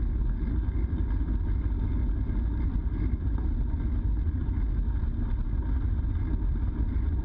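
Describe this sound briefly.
Steady low rumble of wind buffeting and tyre and road vibration picked up by a GoPro action camera on a moving bicycle, even throughout with no distinct events.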